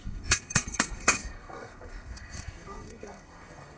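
Iron tongs clinking against burning charcoal and a clay bowl as live coals are picked up to load a hookah chillum: four sharp clicks in quick succession in the first second and a half.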